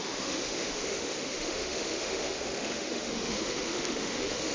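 Fast-flowing water rushing steadily, an even roar with no breaks.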